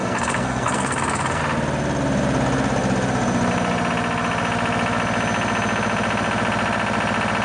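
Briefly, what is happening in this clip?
Lister TS2 two-cylinder air-cooled diesel being cold-started by hand.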